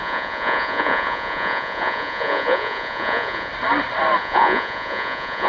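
A Tecsun PL-680 shortwave receiver in upper-sideband mode on 12365 kHz, playing the VMC Australian marine weather broadcast: a distant voice heard through its speaker under steady static hiss.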